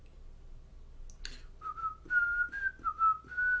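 A person whistling a short tune of about six notes, one thin high note at a time, starting a little under two seconds in and stopping just before speech.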